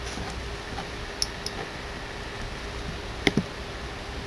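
A few faint computer mouse clicks over quiet room tone, the sharpest a quick double click about three-quarters of the way through.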